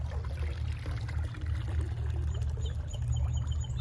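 Water splashing and pouring as a metal bowl is dipped into a shallow stream and lifted out, water running off it, over a steady low rumble. A bird chirps a quick series of short high notes in the second half.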